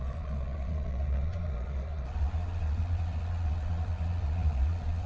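A sailboat's inboard engine running steadily while motoring, a low hum that shifts and grows a little louder about two seconds in.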